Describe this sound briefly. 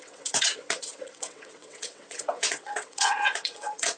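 Cooking at a stove: spoons stirring, scraping and clinking against metal pots and a cast-iron frying pan, in scattered knocks and scrapes.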